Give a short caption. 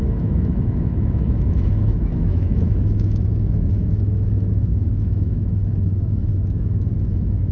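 Inside the cabin of a Boeing 737 MAX 8 as it lands: a steady rumble of the engines and airflow.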